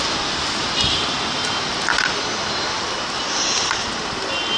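Homemade slime being squeezed and kneaded by hand in a plastic bowl, giving a few short clicking, popping squelches over a steady hiss.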